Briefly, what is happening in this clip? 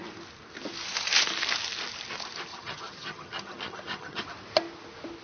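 Puffs of air from a beekeeper's bellows smoker, with honeybees from the opened hive buzzing at a low hum. A run of sharp knocks and clicks follows as the smoker and hive parts are handled.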